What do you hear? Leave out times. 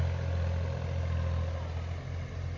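Iseki 3510 tractor engine running steadily under load as it drives its cage wheels and a levelling board through flooded paddy mud.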